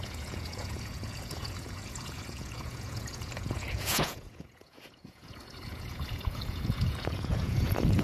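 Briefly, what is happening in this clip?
Liquid trickling and dribbling steadily.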